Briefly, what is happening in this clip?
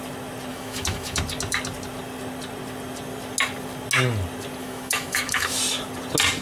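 Chopped cabbage simmering in a small aluminium saucepan on a gas burner, with scattered pops over a steady low hum.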